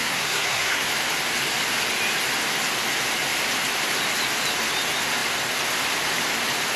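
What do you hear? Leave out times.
Steady heavy rain falling on a corrugated sheet-metal roof and running off its edge onto a muddy yard, an even rushing hiss with no change.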